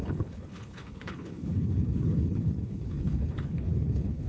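Rolling thunder rumbling low and loud, easing about a second in, then swelling again and rolling on, with scattered light ticks over it.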